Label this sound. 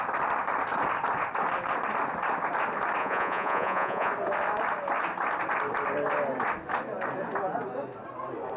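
applause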